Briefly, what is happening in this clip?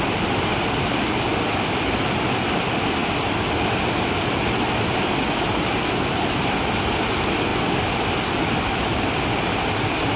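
Mountain stream rushing over a low rock ledge into a pool in a steady, even splash.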